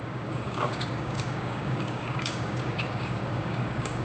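Close-miked eating: biting and chewing meat off a piece of fried chicken, with scattered short crisp clicks of chewing over a steady low hum.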